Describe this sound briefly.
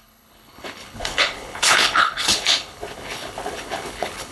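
A single sharp shot from a spring-powered bolt-action airsoft sniper rifle firing a BB through a chronograph.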